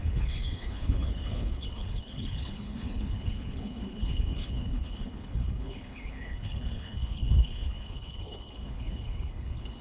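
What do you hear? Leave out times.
A train of covered hopper wagons rumbling away into the distance, with birds chirping as it fades.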